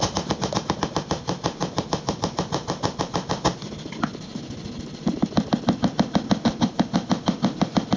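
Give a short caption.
Manual plunger milk frother being pumped rapidly through hot milk to make foam.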